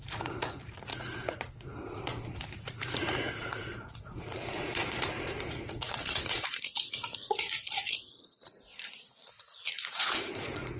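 Outer wrapping of a Little Tikes Minis surprise ball being torn and crinkled off in many short rips, busiest in the second half. The first layer is hard to open.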